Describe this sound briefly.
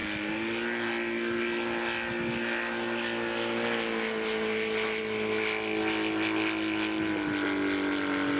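Wallis autogyro's small piston engine droning overhead in flight, its pitch stepping up and down several times.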